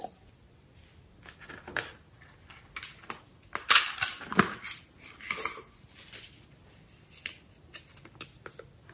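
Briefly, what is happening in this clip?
Hard plastic novelty bottles being handled and their caps worked open: irregular plastic clicks, crackles and scrapes in bursts with short pauses.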